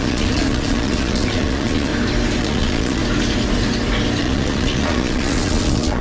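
Kitchen tap running while hands are washed under it, shutting off near the end; a steady low hum sits underneath.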